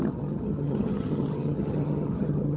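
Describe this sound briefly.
Small motorcycle's engine running steadily at riding speed, heard from the rider's seat with wind noise.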